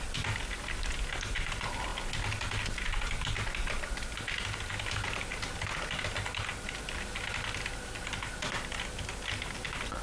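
Typing on a computer keyboard: an irregular run of quick keystroke clicks as a line of code is entered.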